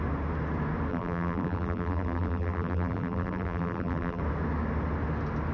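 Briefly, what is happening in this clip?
Steady cabin noise of an Airbus A319 airliner in flight, heard from a window seat over the wing: an even rush of engine and airflow noise, heaviest in the deep low end, with a faint steady hum running under it.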